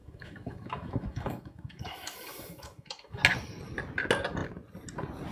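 Sharp metal clicks and taps as a pasta-roller attachment is worked into the attachment hub of a stand mixer and twisted tight, with the loudest click right at the start and a few more near the end.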